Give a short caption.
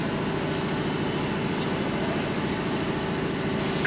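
Amada Aries 245 CNC turret punch running with a steady hum.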